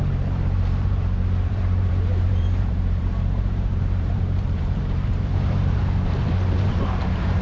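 Open canal tour boat's motor running steadily under way, a low, even hum with water and wind noise over it.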